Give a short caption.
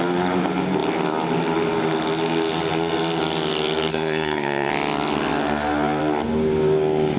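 Speedway motorcycles' 500 cc single-cylinder methanol engines racing around the track in practice, loud and continuous, their pitch rising and falling over and over as the riders accelerate and shut off for the bends.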